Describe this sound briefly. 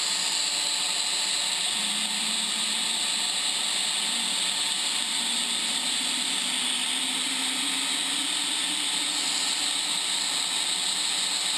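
Handheld leaf blower blowing into the intake of a homemade turbojet made from a small turbocharger, spinning it up for a start.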